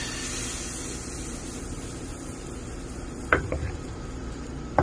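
Pancake batter poured into a hot nonstick frying pan: a sizzle that starts as the batter hits the pan and fades to a low, steady frying hiss. Two short sharp clicks, about three and a half and five seconds in.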